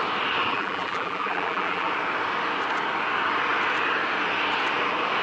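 Jet airliner engines running steadily: an even rushing hiss with no rise or fall.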